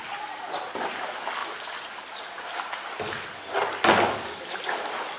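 A blue plastic drum being shoved about on concrete by a polar bear, with one louder knock about four seconds in, over faint trickling water and distant visitor chatter.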